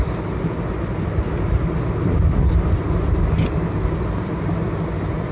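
Yellow crayon rubbed back and forth across paper while colouring in, a steady scratchy rubbing over a low background rumble.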